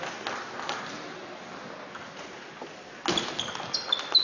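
Table tennis ball clicking on bats and table: a couple of light taps in the first second, then a loud sharp hit a little over three seconds in as a rally starts, with quick clicks after it. Short high squeaks, likely shoes on the wooden hall floor, come near the end.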